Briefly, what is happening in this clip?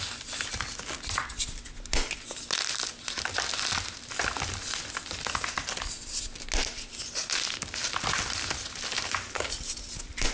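Blocks of Plain Jane Cap gym chalk crushed and crumbled by bare hands.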